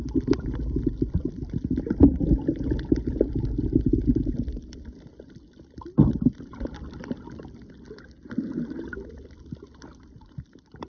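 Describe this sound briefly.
Water gurgling and sloshing, heard muffled through a microphone held underwater, coming in uneven surges with a few sudden swells.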